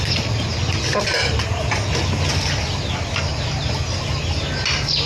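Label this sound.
chicken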